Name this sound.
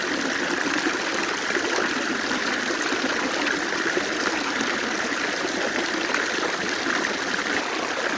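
running water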